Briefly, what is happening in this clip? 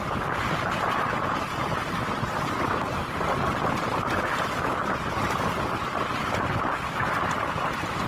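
Ride noise from a moving motorbike.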